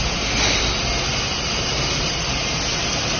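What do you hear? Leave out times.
Stick-welding arc from a small inverter welder, crackling and hissing steadily as a rod burns along an upright test plate.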